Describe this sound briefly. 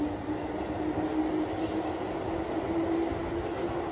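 Keihan commuter train pulling out along an underground platform: its motor whine rises steadily in pitch as it picks up speed, over the rumble of the wheels on the rails.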